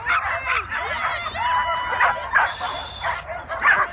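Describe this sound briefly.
Several flyball dogs barking in quick succession, with high whining yelps between the barks.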